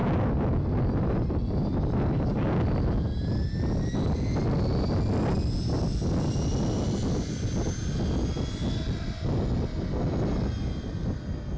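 Electric RC helicopter with a Compass C5026 brushless motor spooling up: a whine from the motor and drivetrain climbs steadily in pitch over several seconds, then levels off as the rotor reaches flying speed and the helicopter lifts off. Throughout there is a heavy rushing noise, much of it wind on the microphone.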